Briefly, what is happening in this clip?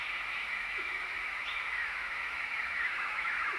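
Dense chorus of birds and insects chirping.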